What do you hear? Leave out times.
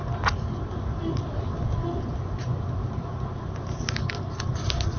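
A bus driving at highway speed, heard from inside the cabin: a steady low engine and road rumble.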